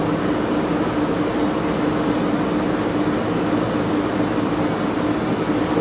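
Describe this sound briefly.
Steady low hum with even hiss and no other events: theatre room tone.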